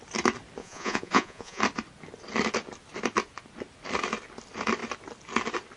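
A person biting into and chewing a thick crinkle-cut potato crisp: a run of irregular crunches, about three a second.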